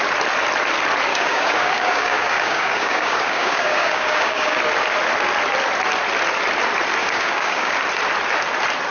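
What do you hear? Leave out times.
Large audience clapping steadily in a standing ovation.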